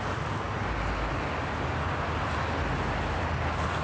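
A steady, low background rumble with no distinct events.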